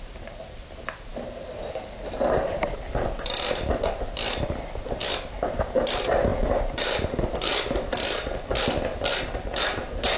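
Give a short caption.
Hand ratchet clicking while it screws a motorcycle fork cap down into the fork tube against the new fork spring.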